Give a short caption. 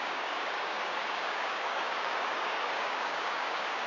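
Steady hiss of rain and wind.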